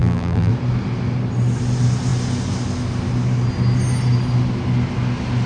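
Sydney Trains Waratah double-deck electric train starting to pull out of the platform: a steady low hum from its electrical equipment, with a hiss of air about one and a half seconds in and brief high whines near the end as it gets moving.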